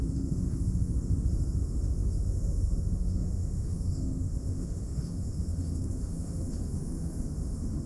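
Steady high-pitched chorus of insects in riverside swamp vegetation, with faint short falling chirps repeating every second or so, over a low steady rumble.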